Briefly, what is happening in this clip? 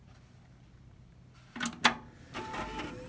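A sharp click and thump as the HP desktop PC is switched on.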